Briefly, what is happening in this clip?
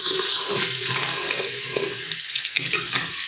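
Mutton pieces frying in oil with browned onions in an aluminium pot, sizzling steadily, while a slotted metal spatula stirs and scrapes the pot to mix in ground coriander.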